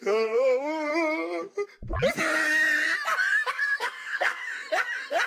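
A person laughing: first a long quavering giggle, then, after a short low thump about one and a half seconds in, a run of loud rising 'ha' bursts about three a second.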